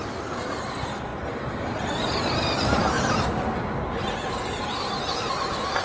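Traxxas Rustler VXL radio-controlled truck's brushless electric motor whining and its tyres running over grass at a distance. It swells to its loudest about two and a half seconds in.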